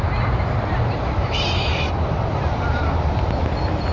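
Steady low outdoor rumble, with one short high bird call about one and a half seconds in.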